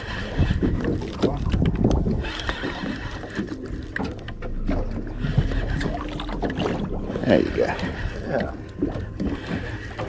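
Close knocks and rustles of hands handling a fishing rod, line and baitcasting reel right at a chest-worn microphone, over a steady low rumble of wind and water around the boat at sea.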